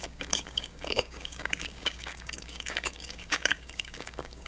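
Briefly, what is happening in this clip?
Close-miked chewing of a chocolate-coated fondant chocolat cake: a steady run of moist mouth clicks and smacks, with the odd sharper bite.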